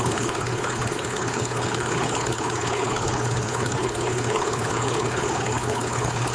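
An engine idling steadily, with a fast, even pulse over a constant low hum.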